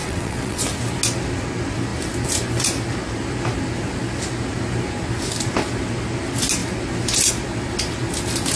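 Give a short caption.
Utility scissors snipping through kale and cabbage leaves.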